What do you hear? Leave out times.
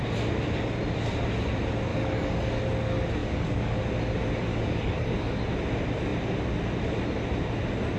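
Inside an R160B subway car with Siemens propulsion running at speed through a tunnel: a steady, heavy rumble of wheels on rail.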